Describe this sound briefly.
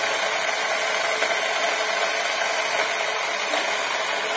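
Battery-operated tin toy TV truck's small electric motor and gear train whirring steadily as the toy runs across a tile floor, with one even pitched hum under the whir.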